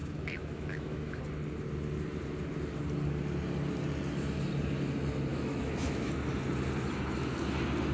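A motor hums steadily, slowly growing louder.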